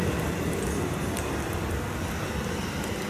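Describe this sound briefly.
Loaded freight train rolling away over the rails, its rumble slowly fading.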